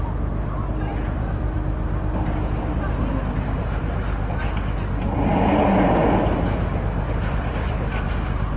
Rijeka, Croatia - The Art Of Noise
2013 - The infinite variety of noises is infinite
31 December 2013, ~16:00